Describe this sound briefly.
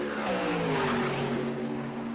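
GT3 race car engines at racing speed, rising and falling in pitch through gear changes as the cars pass one after another.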